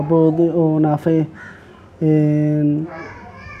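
Speech only: a man talking in Somali, with a short pause and then one vowel held steady for most of a second about two seconds in.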